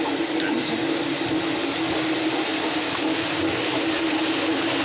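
Model railway trains running, with the electric motors giving a steady hum and a few small clicks.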